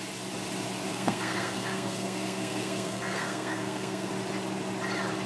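Butter sizzling as it melts in a frying pan, pushed around with a spatula that knocks against the pan right at the start and again about a second in, over a steady low hum.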